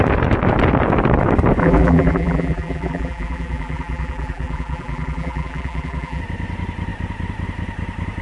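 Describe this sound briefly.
Honda Africa Twin CRF1000L's parallel-twin engine accelerating, its pitch rising, with wind noise building loud over the microphone while riding.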